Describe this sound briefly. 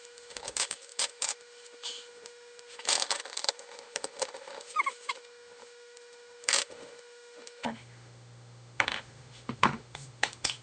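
Plastic Rubik's cube pieces clicking and clattering as the cube is pried apart and the pieces are set down on a tabletop.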